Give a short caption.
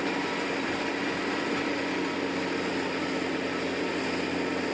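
Tractor-driven GROWI three-point PTO slurry mixer running at a steady speed while stirring slurry in an open pit: a constant engine-and-drive drone at one unchanging pitch.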